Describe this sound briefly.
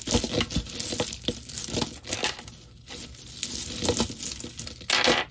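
A pile of costume jewelry, faux-pearl and glass-bead necklaces, chains and small metal pieces, being rummaged through by hand and dragged across a cloth-covered table, with a dense, irregular clatter of clicks and clinks.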